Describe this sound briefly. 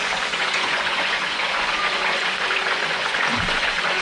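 Pieces of mackerel frying in olive oil in a pan: a steady sizzle with fine crackling.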